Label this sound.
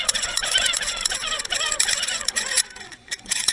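fishing retrieve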